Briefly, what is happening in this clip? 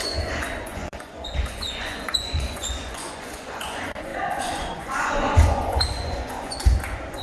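Table tennis balls clicking off rackets and the table in quick, irregular rallies, with short high pings, heard in a large echoing sports hall over a background of chatter. Several dull low thuds stand out among the clicks.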